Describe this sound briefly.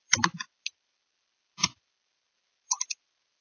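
Computer mouse clicking: a scattering of short, faint clicks, some in quick pairs, with silence between.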